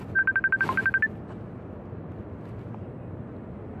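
Mobile phone beeping during a call: a fast run of about ten short beeps on one note, ending on a slightly higher beep, all within the first second or so. It signals that the call has dropped.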